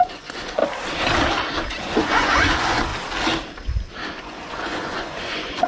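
Honda CB motorcycle sliding down a steep dirt slope with both wheels braked and locked: the tyres drag and scrape over the soil in uneven stretches, with a few short squeaks, as the brakes fail to hold the bike on the incline.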